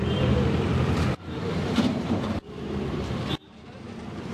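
Loud street noise with traffic rumble, cut off abruptly and starting again three times.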